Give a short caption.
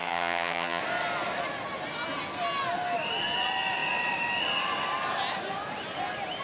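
Large crowd of spectators at a swimming stadium calling out and chattering, many voices overlapping.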